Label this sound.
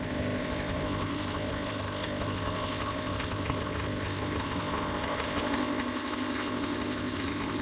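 car engine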